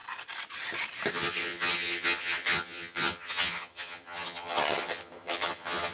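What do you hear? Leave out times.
Dressmaking scissors cutting through stiff brown kraft pattern paper, a steady run of snips with the paper rustling and rubbing.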